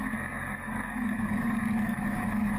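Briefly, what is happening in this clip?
Mini jet boat's engine running under way with a steady drone and the rush of water.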